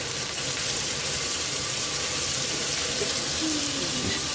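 Bratwursts frying in their own fat on the hot ridged plates of an electric contact grill, a steady sizzling hiss.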